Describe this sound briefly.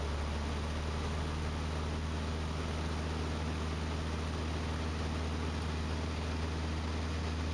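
A Cessna 152's four-cylinder Lycoming engine and propeller heard from inside the cabin.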